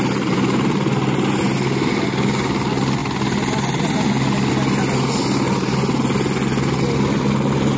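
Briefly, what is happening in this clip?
A helicopter running nearby.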